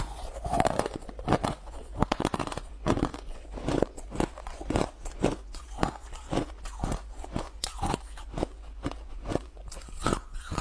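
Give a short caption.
Ice being bitten and chewed close to a clip-on microphone: a rapid run of sharp, crackly crunches of frozen chunks.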